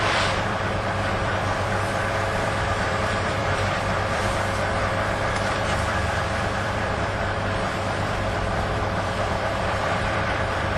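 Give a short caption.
Fire engine running steadily, a constant droning hum with several steady tones.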